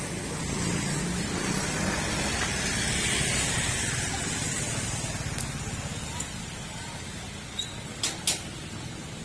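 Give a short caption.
Street traffic.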